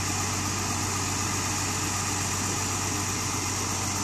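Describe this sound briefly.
Diesel engines of a Komatsu hydraulic excavator and a dump truck running steadily.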